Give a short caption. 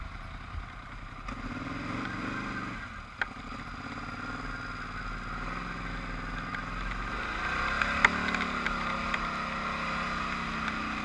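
ATV engine running along a rough, rocky trail, its revs rising and easing off again and again, with rattles and clatter from the bumpy ground.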